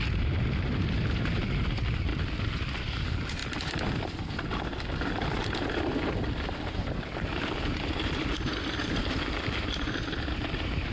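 Wind buffeting the microphones of a chest-mounted action camera while a mountain bike rolls down a leaf-covered dirt trail, with tyre noise over the leaves and scattered sharp clicks and rattles from the ride. The wind noise is heavy and steady, with the clicks coming thickest about three to six seconds in.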